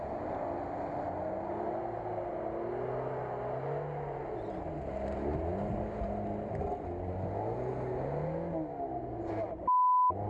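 Lada Niva engine revving up and down again and again as the 4x4 churns through deep mud ruts. Near the end the sound is cut by a short, loud bleep tone.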